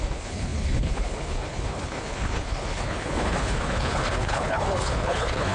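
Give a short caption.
Wind buffeting the microphone and road noise from a moving vehicle, a steady rumble throughout.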